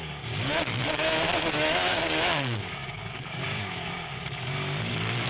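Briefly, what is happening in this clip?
Motocross bike engine revving hard through the gears around a dirt track lap, its pitch climbing and dropping again and again as the throttle opens and shuts, heard from the rider's own helmet.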